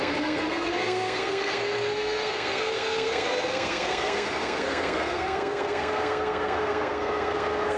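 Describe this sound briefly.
Diesel-electric locomotive's engine starting up, loud inside the cab.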